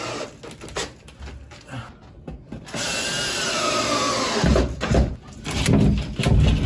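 Cordless drill driving screws up into a ceiling, its motor whirring in short runs. From about four and a half seconds in, several heavy, uneven thumps.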